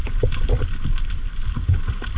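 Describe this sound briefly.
Underwater sound from a camera held below the surface: a muffled, low rumble of water moving against the housing, with many scattered faint clicks and crackles.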